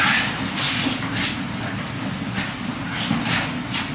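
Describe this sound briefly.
Irregular sharp slaps and knocks of forearms and hands meeting as two Wing Chun practitioners strike and block at close range, over rustling clothes and heavy breathing.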